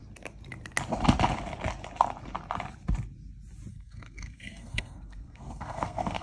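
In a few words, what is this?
cat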